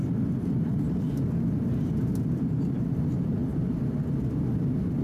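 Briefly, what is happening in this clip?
Airbus A330 cabin noise heard from a window seat over the wing on approach: a steady, unbroken low rumble of the airliner's engines and airflow.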